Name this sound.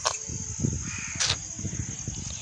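crow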